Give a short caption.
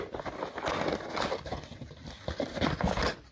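Paper burger wrapper and cardboard burger box being handled and opened, in irregular bursts of crinkling and rustling.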